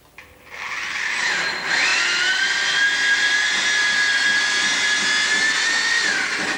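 Corded drill running a hole saw into a wall board. The sound builds about half a second in and settles into a steady high whine, which drops in pitch and fades as the drill stops near the end.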